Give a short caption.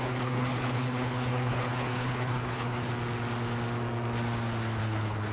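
Paramotor engine and propeller running steadily at cruise throttle in flight.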